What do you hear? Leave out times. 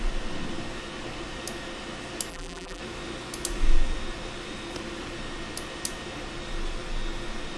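Computer mouse clicking: single clicks spaced out.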